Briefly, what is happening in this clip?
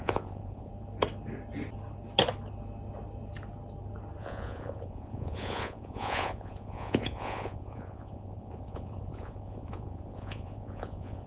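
Irregular small clicks, taps and rustles of objects being handled close by.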